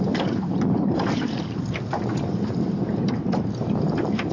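Water lapping and slapping against the hull of a small open dinghy, with irregular light knocks and splashes and wind on the microphone.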